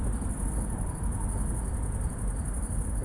Recording of a summer night crickets with a train in the middle and other occasional city sounds like cars.
AB stereo recording (17cm) made with Sennheiser MKH 8020 on Sound Devices Mix-Pre6 II.
województwo małopolskie, Polska